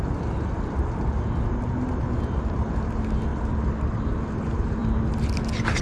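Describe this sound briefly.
Baitcasting reel being cranked on a lure retrieve under a steady low rumble of wind and handling noise.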